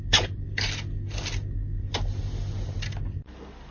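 Trigger spray bottle misting a tarantula enclosure: about six quick hissing sprays over a steady low hum, which drops away near the end.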